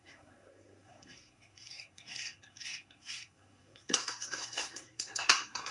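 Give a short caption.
A knife blade scraping the outer layer off wet slate pencils, in short bursts of strokes.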